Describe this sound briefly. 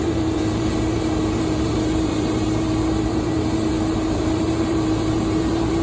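Case IH 2388 Axial Flow combine harvester working through a crop of oilseed rape: a steady drone of engine and threshing machinery with a strong, unchanging hum.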